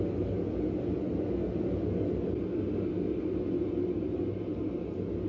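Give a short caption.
Propane burner of a Devil Forge furnace running with a steady, low rushing sound.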